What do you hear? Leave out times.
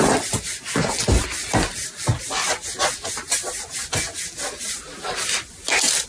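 Rustling and rubbing as a climber handles gear over foam crash pads.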